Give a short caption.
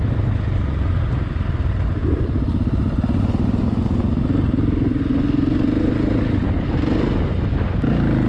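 Single-cylinder enduro motorcycle riding off-road. Its engine note rises and falls over and over as the throttle opens and closes.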